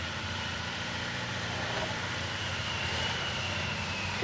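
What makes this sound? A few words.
truck engine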